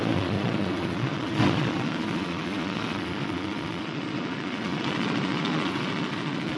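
Steady drone of an idling engine, with a single knock about one and a half seconds in.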